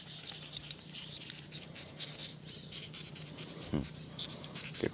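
Steady high-pitched chorus of insects trilling. About four seconds in there is one short croak, and near the end a run of quick croaks begins, from the small baung catfish held in the hand.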